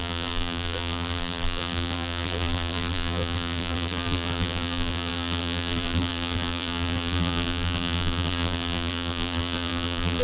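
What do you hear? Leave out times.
Off-road vehicle driving along a rough dirt bush trail: a steady engine drone with a constant hum, and scattered light clicks and rattles from the vehicle and the track.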